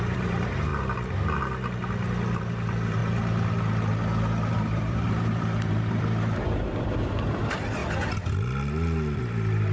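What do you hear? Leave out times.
Porsche 911 GT3 RS (997 Mk1) 3.6-litre flat-six running at idle at the exhaust.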